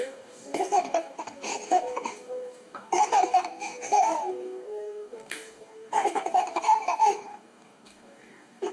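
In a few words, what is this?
baby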